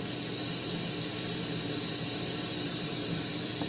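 Propane-oxygen glassworking torch burning with a steady hiss, a faint low hum beneath it.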